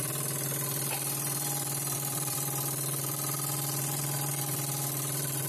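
Jensen 35 1/2 toy steam engine running steadily under load, driving a model bandsaw through a belt: a steady hum with a fast, even mechanical beat. One sharp click about half a second in.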